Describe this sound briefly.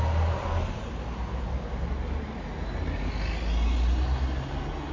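Street traffic, with cars driving past.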